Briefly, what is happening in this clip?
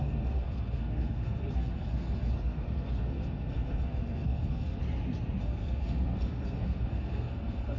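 Steady running rumble inside a moving commuter train as it travels along the track.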